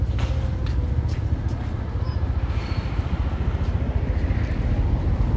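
A motor running steadily with a low, evenly pulsing rumble.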